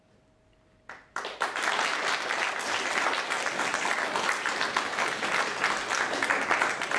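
Audience applauding: after a hush, a clap or two about half a second in, then the whole audience breaks into dense, steady applause.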